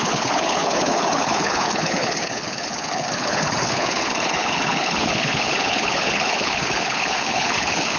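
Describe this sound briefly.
An engine running steadily, with its level dipping briefly a few times.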